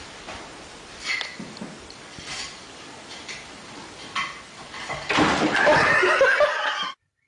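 Low room noise with a few faint taps, then about five seconds in a sudden clatter as a cat drops off a wooden chair back onto a tile floor. Right after it comes a person's loud laughter, which cuts off abruptly.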